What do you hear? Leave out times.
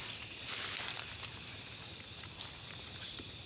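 Steady high-pitched chorus of night insects such as crickets.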